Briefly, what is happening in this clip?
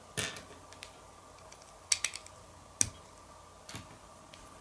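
Lego bricks being handled and pressed together: a scattering of sharp plastic clicks at irregular intervals.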